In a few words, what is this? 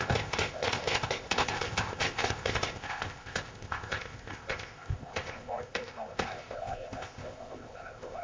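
voices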